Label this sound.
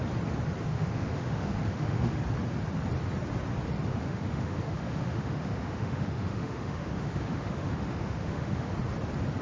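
floodwater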